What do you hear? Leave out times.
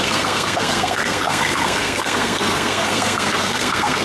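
Small forest brook trickling faintly over stones: a soft, steady water sound with light drips.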